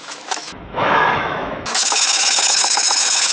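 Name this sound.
power tool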